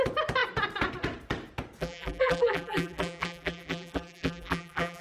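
A flat metal spatula blade patting gingerbread dough flat on a baking tray in place of a rolling pin: a quick, even run of soft slapping taps, about five a second.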